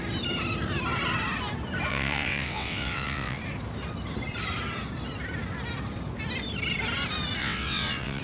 istanbul moeven - istnabul moeven
istanbul, bosporus, golden horn, animals